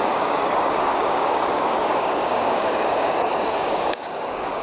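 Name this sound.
rushing water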